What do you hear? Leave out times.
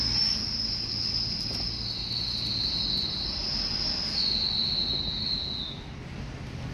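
Road and engine noise inside a moving vehicle's cabin, a steady rumble.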